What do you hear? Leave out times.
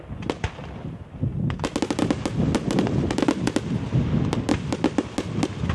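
Daytime aerial fireworks bursting in rapid succession: a dense, almost continuous string of sharp bangs and crackles over a low rumble.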